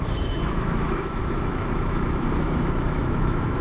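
KTM Duke 200's single-cylinder engine running steadily while riding, amid surrounding traffic noise.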